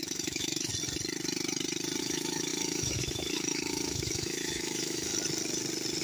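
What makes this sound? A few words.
ATV engine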